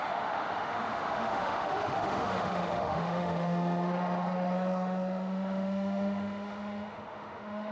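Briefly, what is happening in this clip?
Mercedes-Benz 190 (W201) hillclimb race car's engine revving hard under acceleration.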